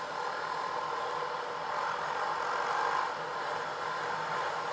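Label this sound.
dirt bike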